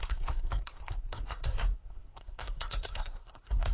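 Typing on a computer keyboard: a quick, uneven run of keystrokes, several a second.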